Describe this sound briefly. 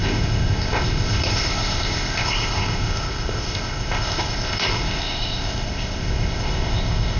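Minced meat frying in oil in an aluminium pot, sizzling steadily, while a metal slotted spoon stirs it and scrapes the pot.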